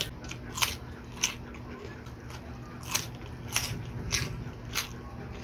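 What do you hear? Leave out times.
Close-up crunching and chewing of raw green vegetables, a whole cucumber among them, being bitten into.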